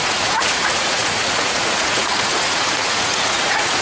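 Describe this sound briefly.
Steady hiss of rain over wet grassland and forest, with a few sharp ticks and short high trills.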